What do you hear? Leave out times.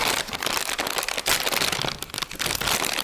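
Close-miked crunching and chewing of crisp Balaji potato wafers, a dense run of sharp cracks that goes on without a break.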